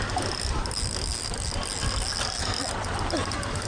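Spinning fishing reel being wound by hand, a fast clicking whir that stops and starts several times.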